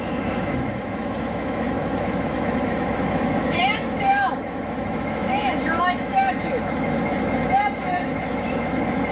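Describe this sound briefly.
Steady hum of a standing passenger train with its diesel locomotive idling.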